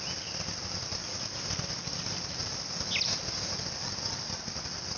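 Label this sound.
insects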